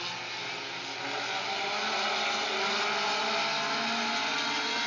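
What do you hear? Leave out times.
Several Renegade-class short-track stock car engines running together as the field laps the oval. Their overlapping pitches rise and fall as cars come and go around the track.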